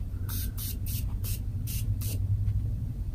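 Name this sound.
spray can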